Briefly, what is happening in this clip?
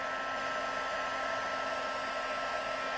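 Handheld craft heat gun running steadily: a fan whine over the rush of hot air, melting the candle's wax so the tissue-paper image sinks into it through the wax paper.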